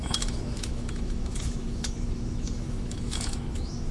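Small scattered clicks and rustles of a phone and clip-on microphone being handled, over a steady low hum, with two brief faint chirps near the start and about three and a half seconds in.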